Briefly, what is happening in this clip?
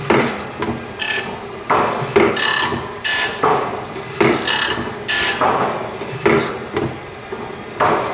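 Armstrong No. 5 automatic saw filer sharpening a band-saw blade.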